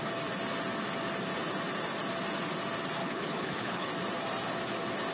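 Steady machinery noise: an even rushing hum with a faint steady whine running through it.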